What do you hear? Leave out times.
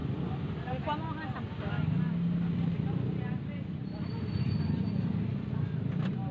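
Busy street noise: a motor vehicle engine running close by, a steady low rumble, with people talking in the background.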